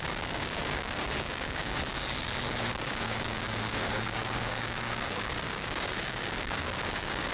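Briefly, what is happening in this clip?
BMW K1200R Sport's inline-four engine running at steady cruising revs while riding, heard from on the bike under loud, constant wind rush on the microphone.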